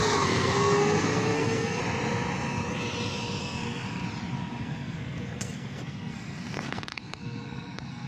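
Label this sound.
motor grader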